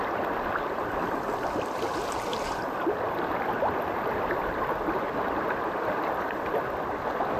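Flowing river water: a steady, even wash of running current, with a few small clicks and one sharper tap about two and a half seconds in.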